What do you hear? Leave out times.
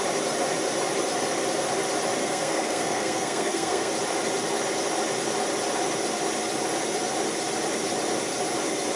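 A 5-inch gauge live steam model of a GWR 14XX tank locomotive, fired by a gas burner, running on stands with its wheels spinning free. The sound is steady and even.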